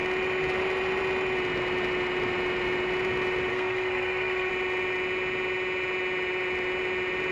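XUAV Skysurfer RC plane's electric motor and propeller giving a steady whine, picked up by the camera on board, over a heavy rush of wind and airframe noise.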